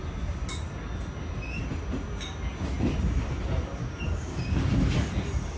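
R46 subway car running at speed, heard from inside the car: a steady low rumble of wheels on rail, with two sharp clicks, about half a second in and again a couple of seconds later, and the rumble swelling louder midway and again about four and a half seconds in.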